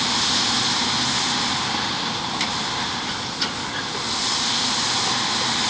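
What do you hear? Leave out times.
Combine harvester running steadily while harvesting, heard as a constant hissing machine noise.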